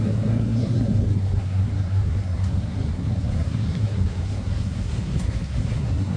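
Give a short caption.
Street traffic.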